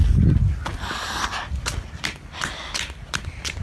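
A low rumble, then a run of short sharp clicks or taps, about two to three a second, growing more frequent in the second half.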